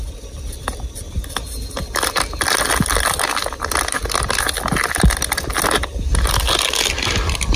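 A plastic instant-coffee sachet crinkling in bursts as it is shaken and squeezed to pour the powder into an enamel mug, loudest from about one and a half seconds in to about six and a half seconds in. There is a dull bump about halfway through.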